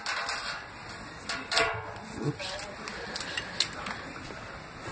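Masking tape caked with spray paint being peeled off a painted mower panel: irregular crackling and rustling with a few sharp clicks, the sharpest about one and a half seconds in.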